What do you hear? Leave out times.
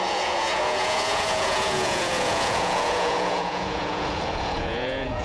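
Drag race car engines running loud at the strip.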